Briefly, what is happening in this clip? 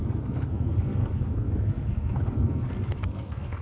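Steady low rumble of a ship's engine running, with a few sharp knocks and clatter on top.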